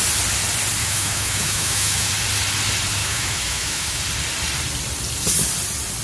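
Water poured from a stainless steel pot splashing onto cast iron grill grates: a steady hiss that slowly fades, with a brief rise near the end.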